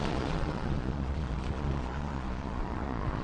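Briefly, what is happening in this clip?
Highway traffic passing close by: cars and a heavy truck going past.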